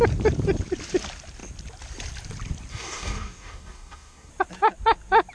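A hooked fish splashing at the surface as it is reeled toward a small boat. A run of quick squeaky notes comes at the start, and four loud squeaky notes come close together near the end.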